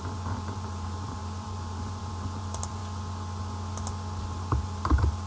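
Computer keyboard typing, a quick run of keystrokes starting about five seconds in after a couple of single clicks, over a steady low electrical hum.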